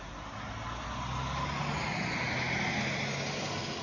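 A large road vehicle's engine drives past close by, growing louder to a peak about three seconds in and then fading.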